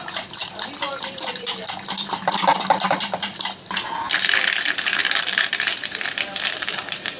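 A wire whisk stirring and clinking against the side of an aluminium pot of sambar. About three and a half seconds in it cuts to the steady hiss and crackle of seeds sizzling in hot oil in a small tempering ladle for the tadka.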